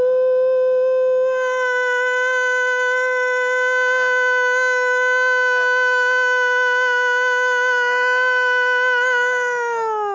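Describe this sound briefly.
A woman's wordless, high, howl-like vocalizing. It starts as a wavering note with a wide vibrato.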